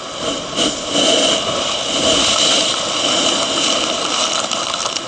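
Ocean wave surging over lava rock: seawater rushing and splashing, loudest about a second in, then a steady wash of foaming water.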